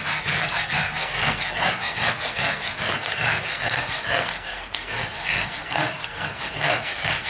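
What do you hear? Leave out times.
Two pug puppies play-fighting, making irregular dog vocal noises mixed with rustling as they wrestle.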